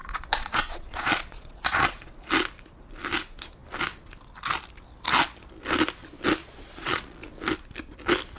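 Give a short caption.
Close-miked chewing of large, hard kakinotane rice crackers.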